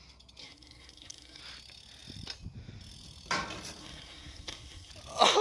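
BMX bike riding on concrete: tyre rumble and rattle of the bike. There is a sharp noisy burst about three and a half seconds in, and a brief loud pitched sound near the end.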